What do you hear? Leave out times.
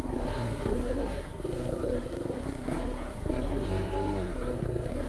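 KTM 690 Enduro R's single-cylinder four-stroke engine under load climbing a dirt hill.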